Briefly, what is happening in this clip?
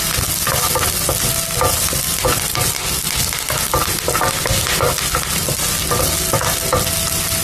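Garlic, green chillies and curry leaves frying in a spoonful of hot oil in a small pan: a steady sizzle with many sharp crackles, while a spoon stirs them around the pan.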